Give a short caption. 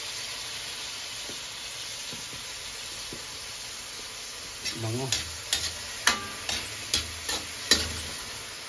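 Tomatoes, onion and garlic sizzling in oil in a metal wok.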